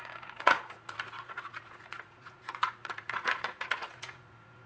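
Packaging being opened by hand: a phone case's cardboard retail box and clear plastic tray handled and pulled apart, giving scattered clicks, scratches and plastic crinkling. The sharpest click is about a second in, and a quicker run of clicks and rustles follows past the middle.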